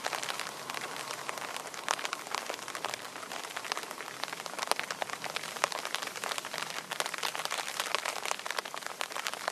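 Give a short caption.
Rain falling steadily, a dense patter of drops.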